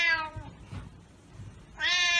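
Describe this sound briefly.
A cat meowing: two long, drawn-out meows.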